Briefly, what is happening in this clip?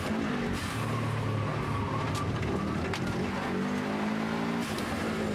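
Subaru Impreza WRX STI's turbocharged flat-four boxer engine heard from inside the cabin under hard driving.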